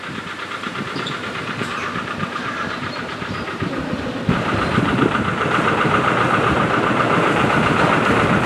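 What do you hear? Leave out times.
Small 15-inch-gauge diesel shunting locomotive running over the pointwork and rails, its engine note and wheel noise growing louder as it nears.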